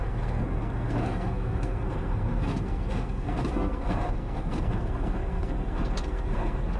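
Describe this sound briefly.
Volvo semi-truck's diesel engine running as the rig rolls slowly, a steady low hum with a few faint clicks and rattles scattered through.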